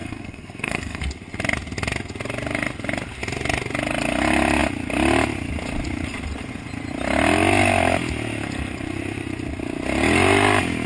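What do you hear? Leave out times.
Dirt bike engine being ridden hard on a rough trail, revving up and backing off again and again, its pitch climbing with each burst of throttle and dropping as it closes.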